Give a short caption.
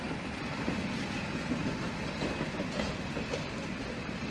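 Train of open-sided passenger cars rolling slowly past on the rails: a steady rumble with occasional clicks from the wheels, gradually getting quieter.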